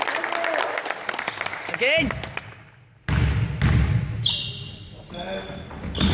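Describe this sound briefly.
Basketball game in a large sports hall.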